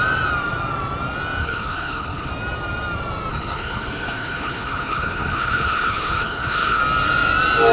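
EMAX Tinyhawk III tiny-whoop FPV drone in flight: a high, steady whine from its motors and propellers, its pitch wavering slightly up and down as the throttle changes.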